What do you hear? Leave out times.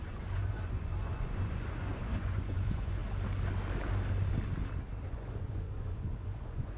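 Motorboat engine running steadily at low speed, with water washing along the hull and wind on the microphone.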